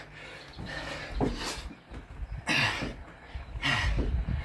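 A man breathing hard and forcefully in and out, about four loud breaths, while doing Navy Seal burpees, with a couple of dull low thumps.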